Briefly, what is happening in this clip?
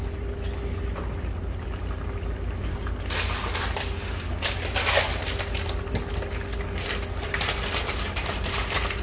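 Tomato sauce simmering and reducing in a large stainless steel pan.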